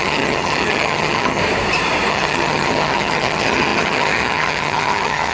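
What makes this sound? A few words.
freight train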